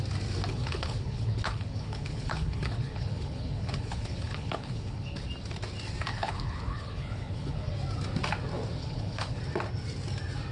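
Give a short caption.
Dry red dirt blocks crumbled by hand into a plastic tub: scattered sharp cracks and crunches as chunks break and crumbs drop.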